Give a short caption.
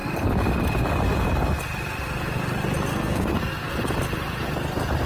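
Vehicle engine running with air rushing past, heard from on board the moving vehicle; the engine note rises and falls as it drives along.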